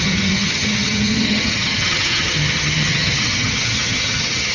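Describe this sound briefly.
Heat gun blowing hot air onto heat-shrink tubing over a spliced wire: a steady, loud rush of air with a thin high whine.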